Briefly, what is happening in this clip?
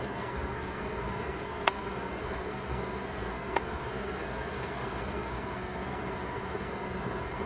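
Cabbage, carrot and mushrooms sizzling in a stainless steel pan over a steady hum.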